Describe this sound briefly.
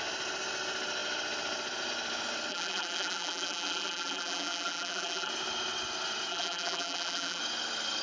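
A wood lathe running while a ball-turning jig's cutter cuts a spinning wooden sphere, a steady cutting noise over the machine's hum.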